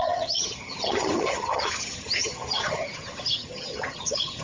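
Shallow muddy pond water splashing and trickling in irregular bursts as hands grope through it, with small birds chirping repeatedly in the background.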